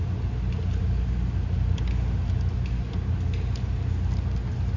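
Steady low machinery rumble, with a few faint clicks as wires are handled at a terminal block.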